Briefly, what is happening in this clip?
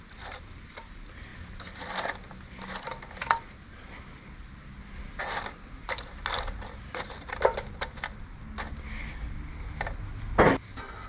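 Lumps of burning charcoal being poked and shifted in a metal grill firebox, giving irregular clinks, knocks and scrapes of charcoal against charcoal and the metal pan.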